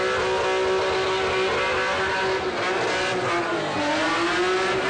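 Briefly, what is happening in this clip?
A car drifting: its engine is held at high revs and its tyres squeal in one steady, loud note.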